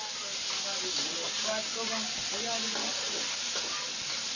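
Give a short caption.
Chopped sweet peppers and tomato sizzling in hot oil in a large aluminium pot, with a steady hiss and the spatula scraping and clicking against the pot as they are stirred.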